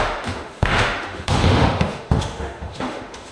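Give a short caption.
Large truck wheels with off-road tyres dropped, bouncing and rolling across a concrete floor.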